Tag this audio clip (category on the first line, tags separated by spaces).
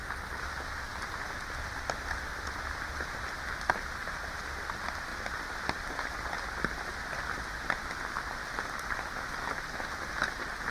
Soundscapes > Nature
modified-soundscape natural-soundscape raspberry-pi